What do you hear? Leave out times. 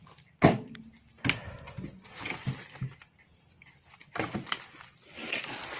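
Cashew-wood firewood logs being lifted and dropped onto the load of a three-wheeled cargo truck.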